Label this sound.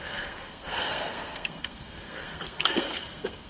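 breathing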